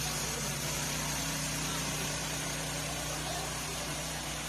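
A small engine running steadily: a constant low hum that holds its pitch throughout.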